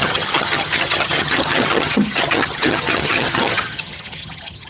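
Stream water splashing and sloshing as a bundle of roots is swished and rinsed by hand in a shallow stream. The splashing is dense and irregular, then dies down to a faint wash about four seconds in.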